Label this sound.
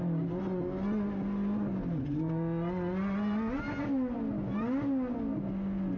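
car engine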